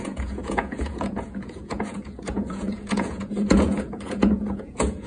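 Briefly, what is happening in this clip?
Side cutters gripping the steel swirl-valve shaft and twisting it back and forth in a plastic EcoDiesel intake manifold, giving faint, irregular clicks and ticks as the shaft is worked loose. A low steady hum runs underneath.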